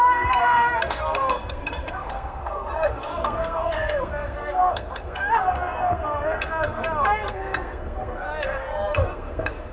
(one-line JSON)
{"title": "Kortowo, Olsztyn, Polska - Engineer accolade (2)", "date": "2013-02-08 23:19:00", "description": "University campus. Local students tradition is that freshly graduated engineer or master of science must be thrown into the Kortowskie lake by his collegues. Also in winter...", "latitude": "53.75", "longitude": "20.45", "altitude": "99", "timezone": "Europe/Warsaw"}